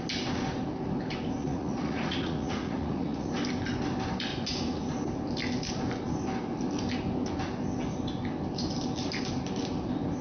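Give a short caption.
Lychee shell being peeled by hand: scattered small cracks and snaps of the brittle rind.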